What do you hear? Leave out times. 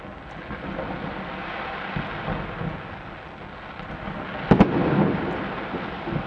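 Fireworks display: a continuous crackle and rumble of shells going off.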